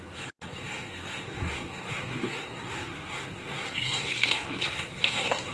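Warm water poured into a pressure cooker of chicken curry gravy, splashing into the liquid; the pour grows louder and splashier about three and a half seconds in.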